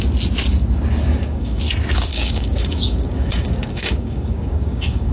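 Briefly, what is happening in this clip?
Braided cable sleeving being worked back by hand along an e-bike motor wiring harness.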